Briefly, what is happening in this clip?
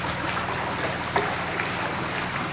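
Water running and splashing steadily in a fish pond, with many small splashes and a steady low hum underneath.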